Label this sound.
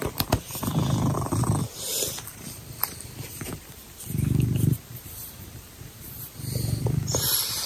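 cat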